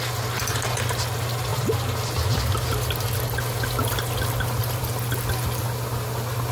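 White wine poured from a bottle in a steady stream over clams in a stainless steel pot, trickling and splashing among the shells, with scattered small ticks.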